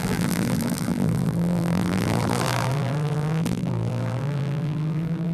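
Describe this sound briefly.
Rally car engine at full throttle, its pitch climbing.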